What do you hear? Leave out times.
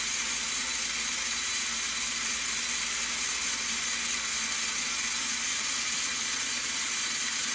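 Stone bead milling machine running: rough stone beads spinning and bouncing against the rotating grinding disc inside the steel drum, fed with running water. A steady, even hissing grind with no breaks.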